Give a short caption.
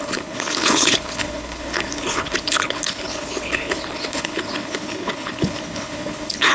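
A person chewing and biting pork trotters stewed with bamboo shoots, close up: a run of short, wet mouth clicks and smacks, a few of them louder.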